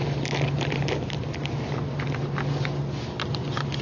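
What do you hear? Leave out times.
Dry straw crackling and rustling in scattered sharp clicks as cats move about on it.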